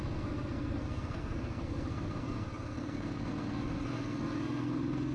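Royal Enfield motorcycle engine running steadily under way, heard from the rider's seat. The engine note strengthens about halfway through and eases off shortly before the end.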